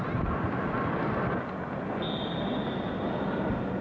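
Steady crowd noise from spectators in an indoor volleyball arena, a continuous wash of chatter, with a steady high-pitched tone coming in about halfway through.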